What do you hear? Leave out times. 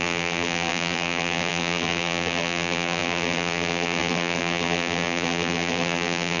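Heavy rain pouring steadily onto a garden's lawn and leaves and a veranda roof: a dense, even hiss that does not let up.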